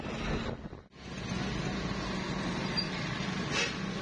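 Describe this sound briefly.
A vehicle engine hums steadily under road and traffic noise while riding along a road, with wind rushing over the microphone.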